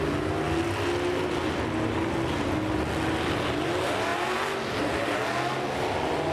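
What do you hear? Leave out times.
Several demolition derby trucks' engines revving hard and falling back, over and over, with pitches sweeping up and down as they accelerate in the mud.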